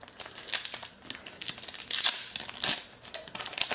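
Pokémon TCG booster pack's foil wrapper being torn open and crinkled by hand: a quick run of sharp crackles, loudest about two seconds in.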